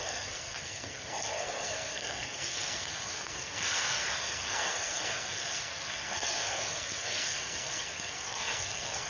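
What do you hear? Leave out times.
Chicken and onion frying in butter in a wok over an open wood fire: a steady sizzle with occasional pops and crackles from the fire.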